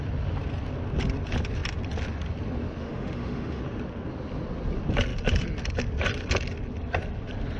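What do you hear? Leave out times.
Mountain bike rolling along a dirt trail, with wind buffeting the microphone as a steady low rumble.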